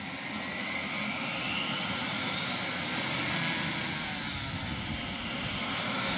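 JetCat model turboprop engine of a scale T-27 Tucano running on the ground with the propeller turning. Its high turbine whine rises in pitch, peaks about three and a half seconds in and falls back, then rises again near the end as the engine spools up and down.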